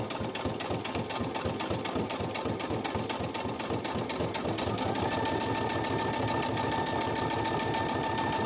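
Brother Innov-is V5 sewing machine stitching through fabric, a fast even run of needle strokes. About halfway through a steady whine joins in and it grows slightly louder, then it stops suddenly at the end.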